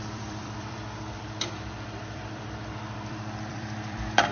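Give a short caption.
Battered shrimp sizzling in hot oil in a stainless steel pan, over a steady low hum.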